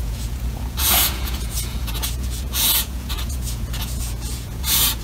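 Pen drawing lines on paper on a clipboard: faint scratchy strokes, three of them clearer, about two seconds apart.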